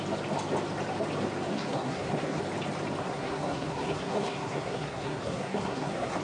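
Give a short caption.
Aquarium water trickling and bubbling steadily, full of small splashes and drips, over a faint steady low hum.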